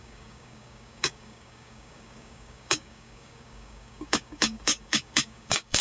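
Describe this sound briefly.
Hard craft tools clicking and tapping on a glass work mat as a bone folder is worked and set down and scissors are picked up: two single taps.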